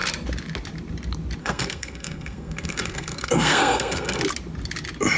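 Plastic action figures being handled and moved on a wooden tabletop: scattered light clicks and taps, with a louder bump about three seconds in.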